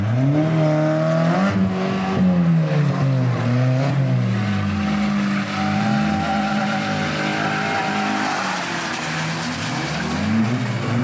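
Several banger racing cars' engines revving hard, their pitch rising and falling over and over as the cars shove against one another.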